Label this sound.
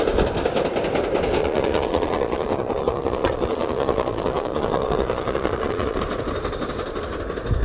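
model train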